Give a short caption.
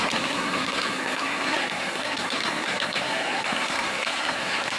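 Bachmann OO gauge Class 350 model electric multiple unit running along the track: a steady motor whirr with rapid clicking of the wheels over rail joints and pointwork.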